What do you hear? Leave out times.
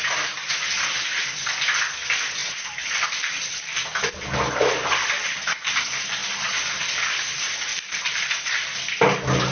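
Water running steadily and splashing as hair is washed.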